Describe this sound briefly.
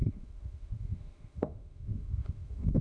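Wind buffeting the microphone in a steady low rumble, with several sharp clicks and knocks from a beer glass being handled and drunk from.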